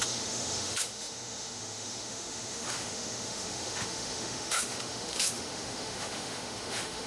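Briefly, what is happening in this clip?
Motorcycle engine idling steadily, with a handful of short sharp clicks over it.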